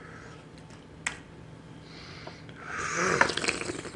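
A person slurping tea from a small tasting cup, a noisy sucking sip near the end. A single light click about a second in.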